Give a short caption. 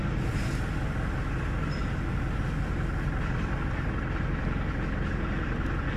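Steady drone of running workshop machinery, a low hum with an even hiss.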